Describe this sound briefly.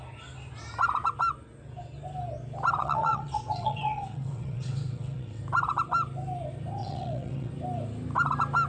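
Zebra dove (perkutut, Geopelia striata) singing.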